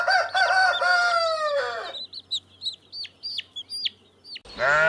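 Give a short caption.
A string of different animal calls, one kind after another with abrupt switches.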